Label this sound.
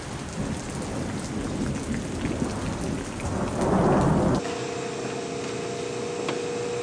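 thunderstorm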